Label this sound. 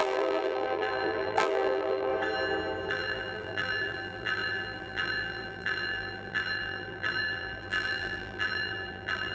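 train bell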